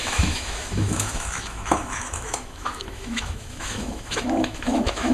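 Six-week-old Cavalier King Charles Spaniel puppies at play, making short, low vocal sounds that come more often near the end. Scattered sharp clicks run through it.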